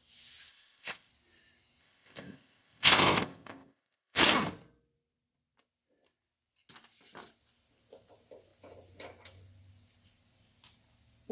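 Two short bursts from a power driver spinning the centre bolt out of a Honda HRX217 lawn mower's blade-clutch assembly, the second about a second after the first. Faint clicks and rattles of the loosened metal parts being handled follow near the end.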